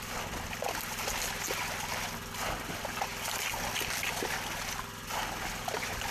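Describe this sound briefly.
Water splashing and slapping as a hand dip net scoops through a thick swarm of squid thrashing at the surface, with many short splashes throughout over a steady low hum.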